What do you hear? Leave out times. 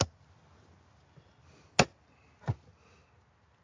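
Mancala game pieces dropped one at a time into the board's pits, making separate sharp clicks.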